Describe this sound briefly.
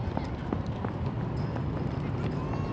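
Outdoor ambience at a football training ground: distant, indistinct voices of players with scattered sharp knocks.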